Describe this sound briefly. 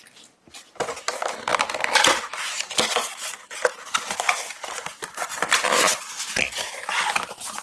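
Trading-card pack wrappers being torn open and crinkled by hand.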